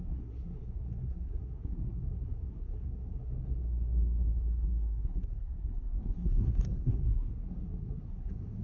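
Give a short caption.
A moving car's road and engine noise heard inside the cabin: a steady low rumble.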